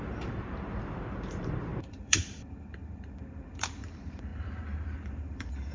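Steady outdoor background noise for about two seconds. Then, in a quieter room, a utility lighter's igniter gives one sharp click, the loudest sound, followed by a second click about a second and a half later and a few faint taps near the end.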